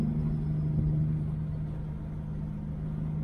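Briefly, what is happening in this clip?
Kenworth W900 semi truck's diesel engine running steadily at highway speed.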